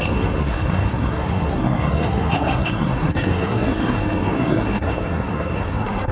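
A Honda Monkey's small single-cylinder four-stroke engine running under way, mixed with road and wind rush, starting abruptly and holding steady with a few brief dips.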